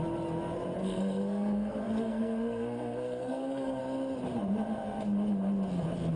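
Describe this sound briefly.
Ford Fiesta R2 rally car's four-cylinder engine, heard from inside the cabin at full pace on a stage: the revs climb and fall again and again as it accelerates, shifts and brakes for corners.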